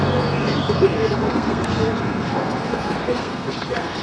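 Many birds chirping and calling in short rising and falling notes, with people's voices in the background and a low hum that fades out about a second in.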